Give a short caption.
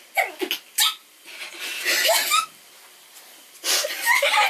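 A person sneezing, with breathy laughter between the bursts.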